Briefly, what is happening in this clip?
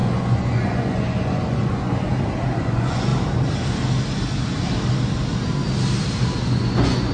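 New York City IRT subway trains moving through the station: a steady low rumble of wheels and motors on the rails.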